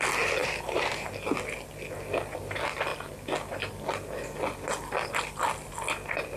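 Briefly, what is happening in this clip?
Close-miked chewing and wet mouth sounds of a person eating forkfuls of tuna carbonara spaghetti, a rapid irregular run of sharp little clicks.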